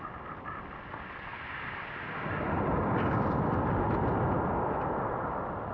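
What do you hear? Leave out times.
Sea waves breaking and washing up over a pebble beach right at the microphone, the water surging over and around it. The wash swells and fades in surges.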